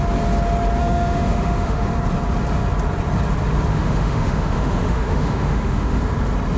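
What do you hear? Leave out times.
Tesla Model S Plaid at track speed, heard from inside the cabin: a steady rush of wind and tyre noise. Over it.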